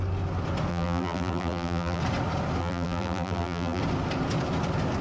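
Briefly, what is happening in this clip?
Steady low drone of a tractor engine heard inside the cab.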